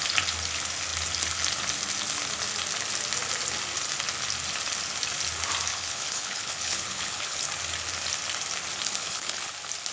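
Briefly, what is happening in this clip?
Chopped onion, garlic, cumin seeds and green chillies sizzling in hot oil in a pan: a steady hiss with scattered crackles.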